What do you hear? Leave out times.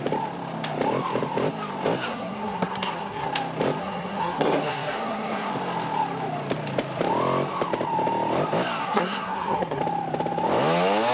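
Beta two-stroke trials motorcycle engine blipped in short bursts at low speed, its pitch jumping up and falling back again and again, with sharp knocks in between.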